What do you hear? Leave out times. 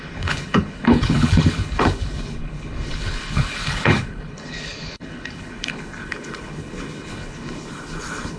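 A flat floor mop and a Chihuahua's paws scraping and knocking on a wooden floor as the dog plays at the mop.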